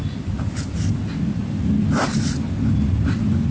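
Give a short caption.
A pen scratching faintly on paper in short strokes as lines and arrowheads are drawn.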